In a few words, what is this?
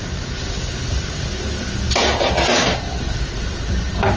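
frying oil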